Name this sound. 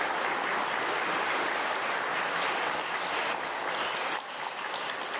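audience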